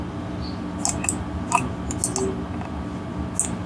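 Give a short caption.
Computer mouse and keyboard clicks: about ten sharp, light clicks at irregular intervals over a faint steady hum, made while 3D objects are being moved in Blender.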